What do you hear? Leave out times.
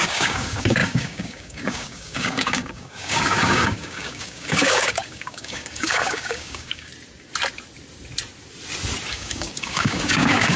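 Hands splashing and scraping in a shallow water-filled rock crevice while digging out bait worms.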